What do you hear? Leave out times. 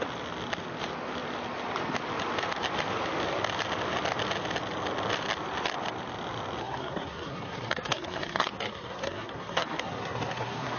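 Bicycle rolling along a paved sidewalk, heard from the saddle: a steady rush of tyre and wind noise with frequent small rattles and knocks over the paving. Road traffic and car engines run alongside.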